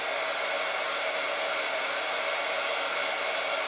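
Handheld electric craft dryer running steadily, a loud rush of blown air with a constant motor whine, drying wet paint on fabric.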